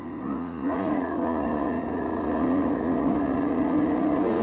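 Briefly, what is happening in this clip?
Dirt bike engine running under the rider's throttle, its pitch rising and falling.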